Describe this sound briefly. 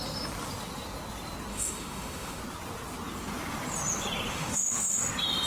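Small songbird chirping.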